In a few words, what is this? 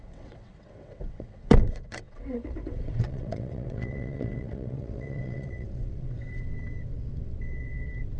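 pickup truck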